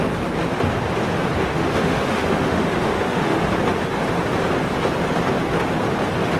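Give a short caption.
Steady rushing noise with no distinct events, even throughout.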